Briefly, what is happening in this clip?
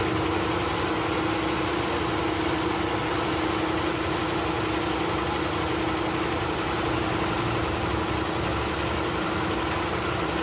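John Deere tractor engine running steadily under load as it drives an SP61 verge milling machine cutting the road shoulder and throwing out soil.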